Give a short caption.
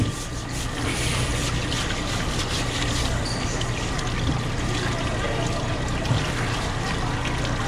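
Water running steadily.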